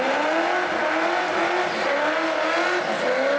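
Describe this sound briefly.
Holden Commodore doing a burnout with its accelerator stuck on: the engine is held at high revs and the tyres spin with a steady screech.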